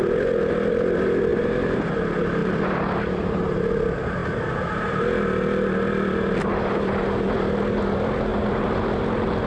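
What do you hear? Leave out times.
Single-cylinder engine of a KTM RC 200 motorcycle running under way. Its note rises and falls several times as the throttle and gears change.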